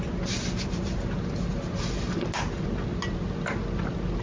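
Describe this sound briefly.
Wooden chopsticks clicking and tapping on plastic bowls and a plastic food container as food is served: scattered light clinks.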